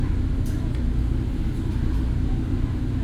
Taoyuan Airport MRT, Zhongli Dist., Taoyuan City - In the MRT compartment
In the MRT compartment, broadcast message sound, Child, Binaural recordings, Sony PCM D100+ Soundman OKM II